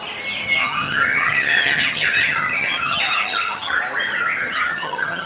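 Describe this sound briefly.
White-rumped shama singing a fast, unbroken stream of varied whistled and chattering phrases.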